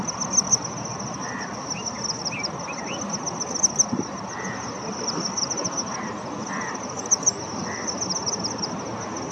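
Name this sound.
insect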